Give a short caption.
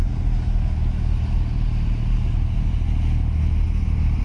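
Low, steady engine drone of the container ship OOCL Kaohsiung and its pilot boat passing close.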